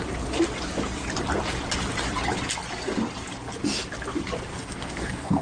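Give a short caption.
Water lapping and trickling against the hull of a small boat, with irregular small splashes and a few sharp clicks over a steady low rumble.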